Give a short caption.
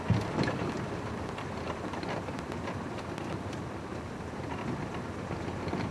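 Game-drive vehicle driving on a rough dirt track.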